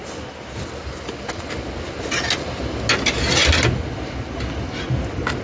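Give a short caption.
A steady low rumble of wind on the microphone.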